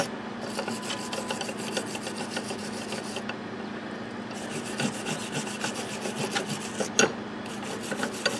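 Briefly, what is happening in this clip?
Hand wire brush scrubbing a wet steel vise spindle, taking off the loose corrosion residue left after an electrolysis bath. Quick, fast scraping strokes come in bursts.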